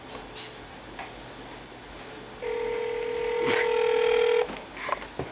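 A cell phone's ringback tone, heard loud through the handset's speaker: one steady ring about two seconds long, starting a little over two seconds in. A few faint clicks come before it.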